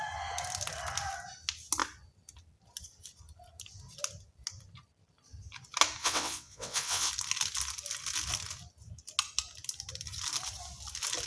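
Thin plastic bag crinkling and rustling in three spells as it is handled and its tied top worked open, with scattered sharp crackles and quiet gaps between.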